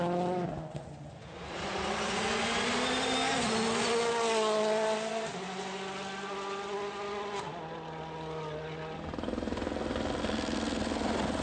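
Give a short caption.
Turbocharged four-cylinder World Rally Car engines at full throttle as rally cars pass one after another. The engine note climbs under acceleration and drops at each upshift.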